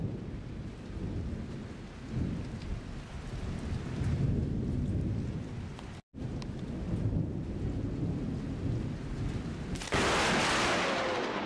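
Rain falling through a thunderstorm with low rolling thunder. About nine and a half seconds in, a lightning strike very close by gives a sudden, very loud crack of thunder that fades over the next few seconds. The sound cuts out for a moment about five and a half seconds in.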